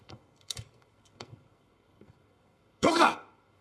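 A few faint, separate clicks, like small handling noises, in the first couple of seconds. About three seconds in comes a short, loud burst of a person's voice.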